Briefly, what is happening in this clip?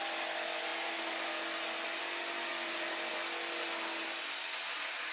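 Bosch jigsaw running and cutting through a pine board.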